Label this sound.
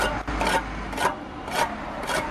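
trowel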